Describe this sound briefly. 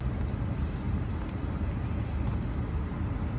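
Low, steady rumble of a car heard from inside the cabin.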